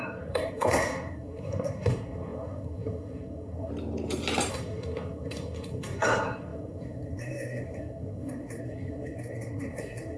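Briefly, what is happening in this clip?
Glass jar clinking: several sharp knocks, each with a brief ringing note.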